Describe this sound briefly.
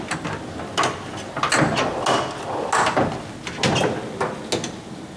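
Hand tools clinking and clattering as they are rummaged through and picked up, a string of sharp clicks and knocks.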